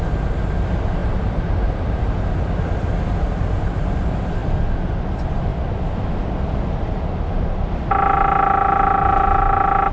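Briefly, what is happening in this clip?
Scania R520 truck being driven, a steady low rumble of engine and road noise.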